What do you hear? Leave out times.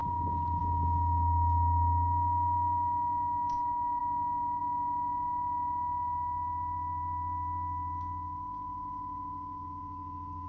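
Experimental drone from an electric guitar, distortion pedal and mixer rig.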